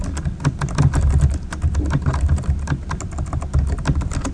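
Computer keyboard typing: a fast, continuous run of keystrokes, several a second.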